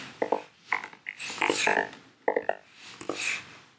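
A man's indistinct muttering and mouth sounds in short bursts, with a few sharp clicks as a word is typed on a laptop keyboard.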